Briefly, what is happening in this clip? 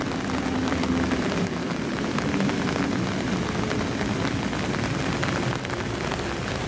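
Steady heavy rain, an even hiss throughout.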